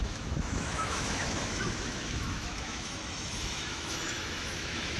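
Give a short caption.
Road traffic noise: a steady wash of passing cars and a small truck, swelling as vehicles go by.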